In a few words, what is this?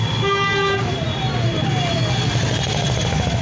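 traffic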